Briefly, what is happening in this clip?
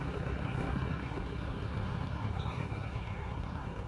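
Mahindra 4x4 jeep's diesel engine running with a steady low rumble.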